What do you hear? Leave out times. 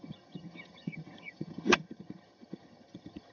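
A horse's hooves thudding faintly and irregularly on turf.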